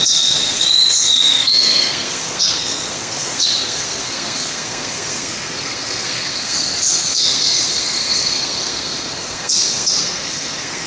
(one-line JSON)
{"title": "bird's soundscape and wind noise in trees, São Sebastião da Grama - SP, Brasil - bird's soundscape and wind noise in trees", "date": "2022-04-09 10:32:00", "description": "This soundscape archive is supported by Projeto Café Gato-Mourisco – an eco-activism project host by Associação Embaúba and sponsors by our coffee brand that’s goals offer free biodiversity audiovisual content.", "latitude": "-21.74", "longitude": "-46.69", "altitude": "1239", "timezone": "America/Sao_Paulo"}